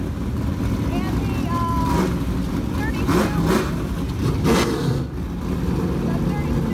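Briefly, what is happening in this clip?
Several supermodified race car engines running, a loud steady low rumble.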